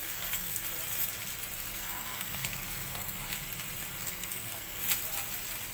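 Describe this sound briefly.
Steady sizzling of oil and food frying on a hot grill plate, with a few light clicks scattered through it.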